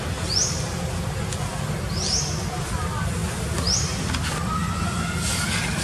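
A bird repeating a short, high, rising chirp three times, a couple of seconds apart, over a steady low outdoor rumble.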